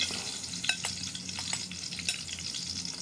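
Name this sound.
frying food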